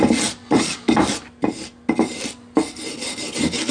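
Hand-held steel wire brush scrubbed back and forth over a fresh stick-weld bead on steel sheet, cleaning off slag and residue: a run of rasping strokes, roughly two a second.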